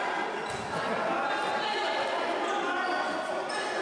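Basketball bouncing on a gym floor, with two hits about three seconds apart ringing in the echo of a large hall. Men's voices run underneath.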